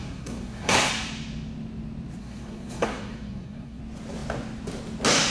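Karate gi snapping with fast kicks and strikes: about five sharp cracks, the loudest about half a second in and near the end, each with a short echo in the hall.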